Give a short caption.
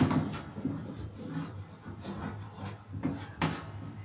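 Chalk writing on a blackboard.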